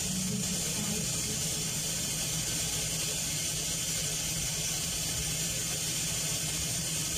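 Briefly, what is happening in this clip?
Hot air rework station blowing a steady hiss of hot air, with a low hum underneath, as it heats an iPhone's Tigris charging IC to melt its solder for replacement.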